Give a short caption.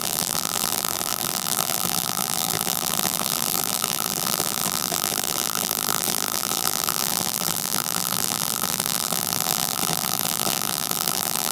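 10cc single-cylinder, water-cooled flathead petrol model engine of Edgar Westbury's Whippet design, running steadily with no stops or changes in speed.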